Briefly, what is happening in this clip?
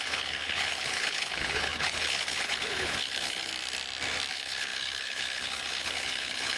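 Working model wood chipper on an RC truck running as branches are fed into it.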